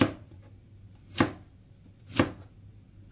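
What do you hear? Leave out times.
Kitchen knife slicing a radish on a cutting board.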